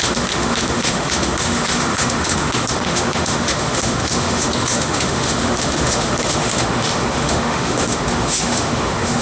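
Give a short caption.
Opossum eating yogurt.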